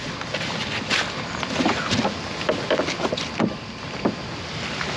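Someone climbing into a kayak beached on sand: a rain jacket rustling, then a few sharp knocks and clunks on the hull and gear, the loudest about three and a half seconds in.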